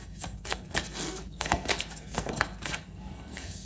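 A tarot deck being shuffled by hand: an irregular run of quick card snaps and clicks that thins out near the end.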